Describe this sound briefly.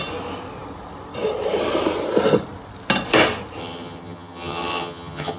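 Cleaver cutting a roll of boiled pig skin on a bamboo cutting board, with a scraping stretch as the blade works through the skin and a few sharp knocks of metal on wood.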